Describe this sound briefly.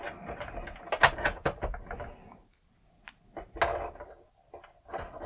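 Hard plastic parts of a Hasbro Slave I toy ship clicking and knocking as the small cannons are pushed onto the hull, with handling rustle in between. The clicks are irregular, several of them sharp and loud.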